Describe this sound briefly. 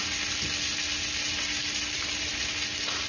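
Ribeye steak sizzling on a Blackstone flat-top griddle, a steady frying hiss, with a steady low hum underneath and a few faint clicks of a fork on a plate.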